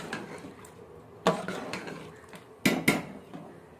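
A perforated steel spoon stirring rice in broth in an aluminium cooking pot, clinking and scraping against the pot's side and rim several times.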